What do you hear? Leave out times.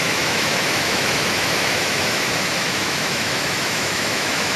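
Waterfall pouring over rock.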